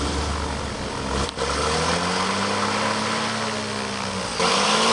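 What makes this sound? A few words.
aircraft engine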